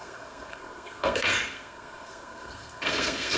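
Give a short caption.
Dishes being washed by hand at a kitchen sink.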